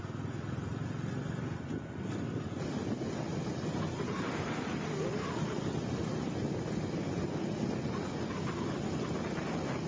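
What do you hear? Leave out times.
A motorcycle on the move.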